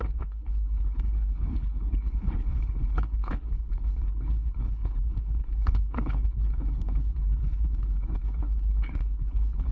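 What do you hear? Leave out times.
Heavy wind buffeting and vibration rumble on a handlebar-mounted camera of a mountain bike riding a bumpy dirt single track, with occasional sharp knocks and rattles from the bike going over roots and bumps.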